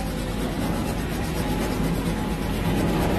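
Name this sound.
coloured pencil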